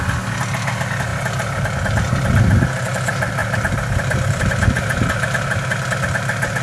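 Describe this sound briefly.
Small two-stroke paramotor engine idling steadily.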